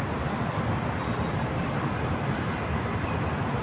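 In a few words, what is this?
insect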